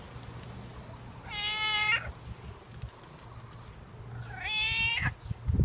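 A black-and-white cat meowing twice, two drawn-out calls a few seconds apart, asking for food. Low thuds come in near the end.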